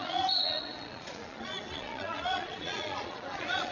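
A referee's whistle blown once, short and shrill, about half a second in, starting a wrestling bout. Spectators shout and chatter all around in a large, echoing gym.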